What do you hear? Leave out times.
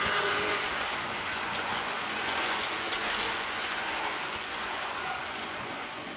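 HO-scale model passenger train running past close by: a steady whirring rumble of wheels on track and motor hum. It begins abruptly and slowly fades as the train moves away.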